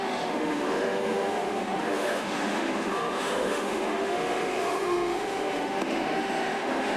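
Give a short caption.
Engines of several midget race cars racing together on a dirt oval. The engine notes keep rising and falling as the cars pass through the turns and accelerate down the straights, many pitches overlapping.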